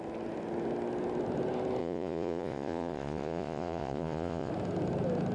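Road traffic passing on a multi-lane boulevard: a steady rush of engines and tyres, growing louder near the end as a vehicle comes close.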